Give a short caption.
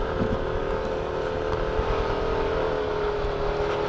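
Yamaha NMAX scooter's engine running steadily as the rider climbs a village road.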